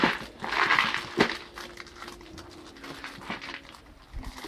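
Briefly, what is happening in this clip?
Plastic shrink wrap crinkling as it is peeled off a clear plastic compartment box of crimp terminals, in three bursts, with sharp clicks and taps from the box being handled in between.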